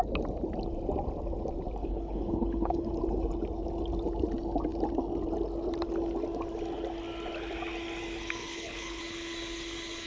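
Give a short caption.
Water in a heavily aerated tank, bubbling and splashing, heard first as a fizzing hiss at the surface.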